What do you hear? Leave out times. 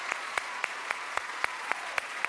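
Audience applauding.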